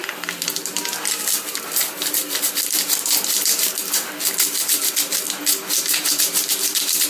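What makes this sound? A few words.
packet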